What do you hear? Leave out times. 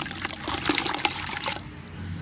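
A crunchy, gritty cylinder being crushed and crumbled by hand into a bucket of water: irregular grainy crunching and crackling mixed with wet splashing and trickling as the pieces and grit drop in.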